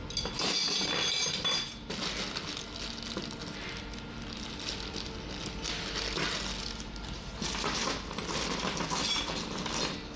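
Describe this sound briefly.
Stainless steel tubes clinking and knocking against each other as they are handled, with plastic packaging rustling.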